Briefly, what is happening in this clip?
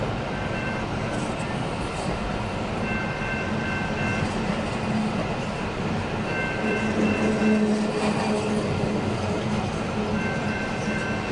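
Double-stack intermodal freight cars rolling steadily past: a continuous rumble of steel wheels on rail with rhythmic clickety-clack over the joints. A level-crossing warning bell rings in the background, fading in and out.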